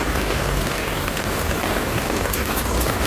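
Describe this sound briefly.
Steady rain falling on wet street paving, many small drop clicks over an even hiss, with an uneven low rumble underneath.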